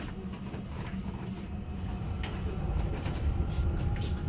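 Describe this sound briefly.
Heuliez GX337 E battery-electric bus under way, heard inside the cabin at the front: a low road-and-body rumble with a faint electric-drive whine rising slowly in pitch, and scattered small rattles and clicks.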